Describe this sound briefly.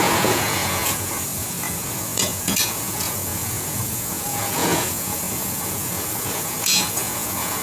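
Gas welding torch hissing steadily as it welds a steel motorcycle exhaust.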